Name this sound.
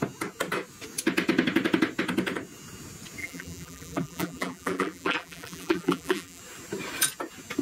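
hammer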